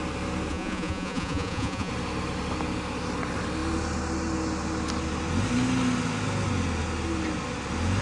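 Jeep Grand Cherokee WJ's engine running at low revs as it crawls over rock, its note rising about five and a half seconds in and again about seven and a half seconds in, with a few faint clicks.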